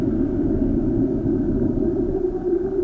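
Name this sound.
road noise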